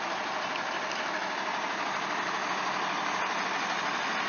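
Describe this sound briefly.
Hino 258 turbo-diesel truck engine idling steadily, growing gradually louder.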